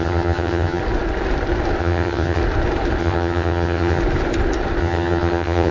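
Bicycle rolling over cobblestone paving: a continuous fast rattle of the tyres and frame over the stones, over a steady low rumble, with two brief light clicks about four seconds in.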